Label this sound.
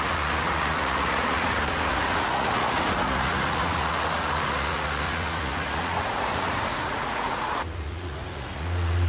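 car engine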